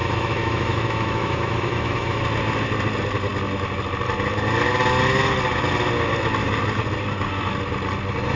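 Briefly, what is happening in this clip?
Snowmobile engine running steadily at low speed.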